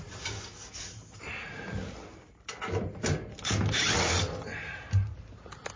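Cordless drill/driver run in short bursts against a galvanized sheet-metal vent pipe reducer, with sharp metal clicks in between.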